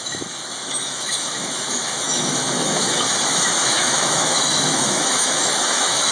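Heavy rain falling steadily, getting louder about two seconds in and then holding.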